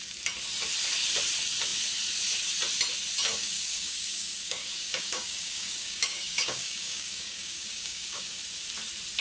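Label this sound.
frying food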